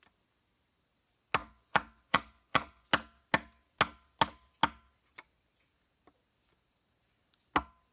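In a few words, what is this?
bamboo cutting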